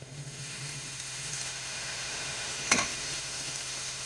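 Lentil-cornmeal batter sizzling as spoonfuls are dropped into hot olive oil in a nonstick frying pan; the sizzle swells over the first second and then holds steady. There is a single sharp clack about three seconds in.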